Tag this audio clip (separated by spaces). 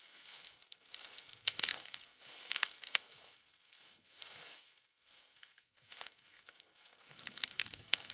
foliage grass herb leaf leaves rustle rustling tree